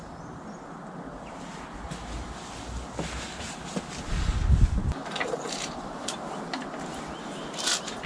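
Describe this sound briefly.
A relay or contactor clicks in.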